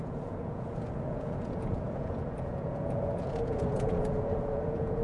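Cabin noise of a Cadillac Lyriq electric SUV driving at speed: a steady rumble of road and tyre noise, with a faint whine that grows louder in the second half.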